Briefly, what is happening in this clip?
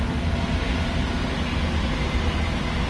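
JFK AirTrain car running along the guideway, heard from inside the car: a steady low rumble with a faint hum above it.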